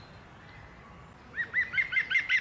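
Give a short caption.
Birds calling.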